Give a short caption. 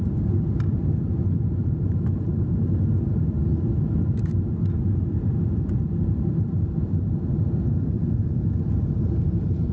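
Steady low cabin roar of a Boeing 777-200's twin jet engines and the airflow over the fuselage, heard inside the cabin during the climb after takeoff.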